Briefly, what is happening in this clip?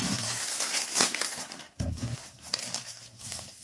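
Plastic zip-lock bag and a roll-top dry bag crinkling and rustling as gear is stuffed into the dry bag and its top is rolled shut, with a few dull bumps of handling.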